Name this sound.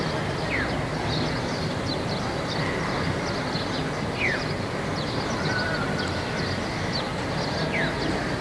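ambience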